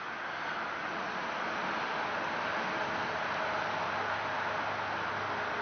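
Steady rumble and hiss of an approaching GO Transit double-deck commuter train on the rails, with a low hum, likely from its MP40 diesel locomotive, coming in about halfway through.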